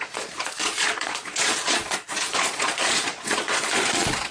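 The white paper outer bag of a military field ration being torn open and pulled apart by hand. It makes irregular crinkling and ripping of stiff paper, in quick crackles with a few louder tears.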